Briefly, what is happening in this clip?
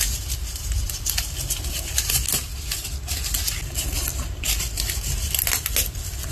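Small plastic toy clothes hangers clicking and tapping irregularly as they are handled and hooked onto a plastic toy clothes rail, with a few short stretches of denser rustling and clatter.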